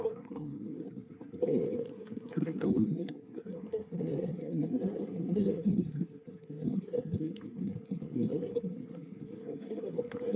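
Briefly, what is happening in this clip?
Muffled underwater sound of water moving around a submerged camera, swelling and falling irregularly, with almost nothing above a dull low rumble.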